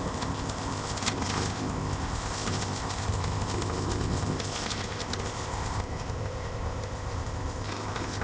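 Tractor engine running under load while a hydraulic side-mounted rotary cutter shreds dry grass and brush, a dense crackling of chopped stems and debris over a steady drone and a faint steady whine. The crackling drops off abruptly just before the end.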